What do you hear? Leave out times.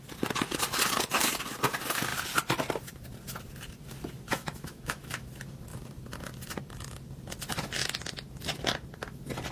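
Crinkling and crackling of a plastic toothpaste tube being handled and squeezed into a clear acrylic dispenser.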